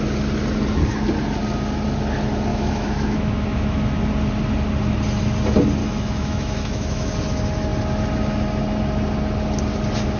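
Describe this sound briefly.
Combine's diesel engine idling steadily with a constant low hum, while the corn head's drive stands still.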